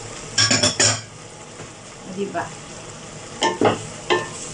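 A wooden spatula stirring and tossing stir-fried broccoli, carrots and wood ear in a metal pot, with clusters of quick scrapes and knocks against the pot about a second in and again near the end, over a faint steady sizzle of the vegetables frying.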